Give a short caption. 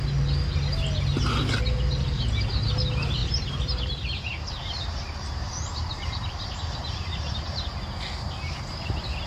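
Outdoor garden ambience: many small birds chirping.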